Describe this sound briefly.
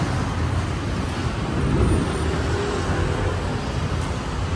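Steady noise of traffic on a busy city road, cars and buses driving by.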